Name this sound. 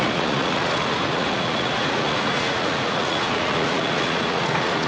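suitcase wheels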